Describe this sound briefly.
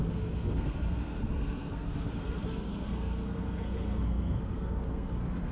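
Wind buffeting the microphone over a steady outdoor background, with faint voices in the distance.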